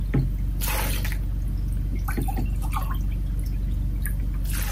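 White vinegar poured from a plastic gallon jug into a small glass measuring jar: a faint liquid trickle, with two brief louder swells about a second in and near the end.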